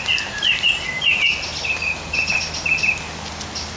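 A songbird singing a quick run of short chirping notes, which stop about three seconds in, over a faint steady low hum.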